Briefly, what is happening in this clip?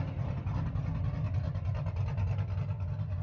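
Turbocharged engine of a lowered Chevrolet OBS pickup, its turbo poking through the hood, running steadily with a deep, even note.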